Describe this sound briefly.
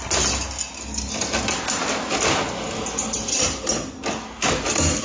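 Light metallic clicks and rattles of a metal electrical plate being worked into a wall opening among the wires.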